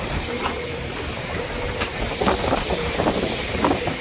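Wind rumbling on the microphone over the steady low hum of a farm tractor's engine.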